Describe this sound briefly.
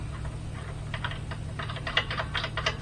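Light, irregular metallic clicks and ticks of a steel brake-line adapter fitting being threaded by hand into the aluminium port of an R35 GTR master cylinder, its burred thread just filed.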